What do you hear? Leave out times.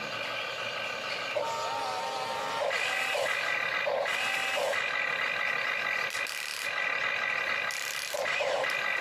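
Huina remote-control excavator working its boom, arm and bucket.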